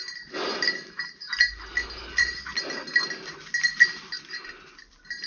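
Bells on running hunting dogs jingling in a quick, uneven rhythm, faint and dropping out briefly now and then.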